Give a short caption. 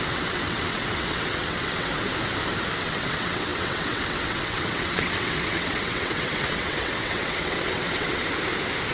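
Steady rush of stream water tumbling over boulders below a waterfall: an even, unbroken hiss with no changes.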